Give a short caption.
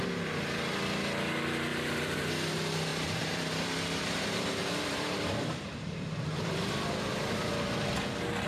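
Chevy square-body mud truck's V8 on open headers, run hard at high revs with the wheels spinning in deep mud while the truck is stuck in the bog.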